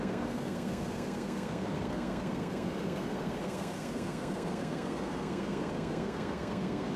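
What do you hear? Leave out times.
Madrid Metro trains moving through an underground station: a steady, loud rumble of wheels and motors.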